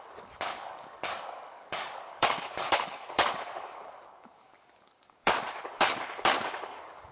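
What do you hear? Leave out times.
Pistol shots from a handgun fired in a timed course of fire.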